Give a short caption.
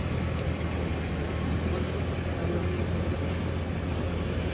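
2015 Nissan GT-R's twin-turbo V6 idling with a steady low hum, holding an even pitch with no revving.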